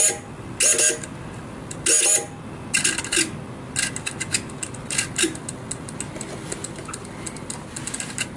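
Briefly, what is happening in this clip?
Bluebird M15V micro wing servo, a coreless motor driving all-metal gears, whirring in short bursts as it swings a pointer arm between its throws in a centering test.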